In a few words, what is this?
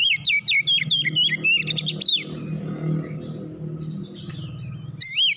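magpie-robin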